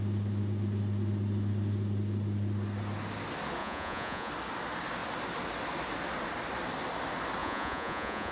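Steady low drone of a propeller airliner heard inside the cabin in flight. About three seconds in it cuts off abruptly and is replaced by a steady, even rushing noise.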